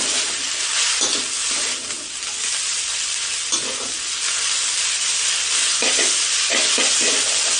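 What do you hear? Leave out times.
Rice vermicelli with water mimosa sizzling in a steel wok while a metal spatula stirs and tosses it, scraping and knocking against the pan over and over.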